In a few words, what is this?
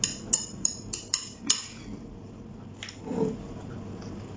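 chopsticks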